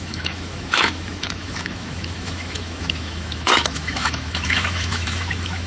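Hands dabbling in shallow muddy rice-paddy water, with small drips and trickles and two sudden louder splashes, one about a second in and one about three and a half seconds in.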